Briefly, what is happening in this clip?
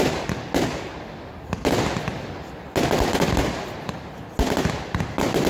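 Consumer firework batteries firing.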